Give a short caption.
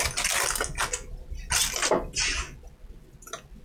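Panini Prizm card pack wrapper crinkling and tearing open, with soft clicks of the cards being handled.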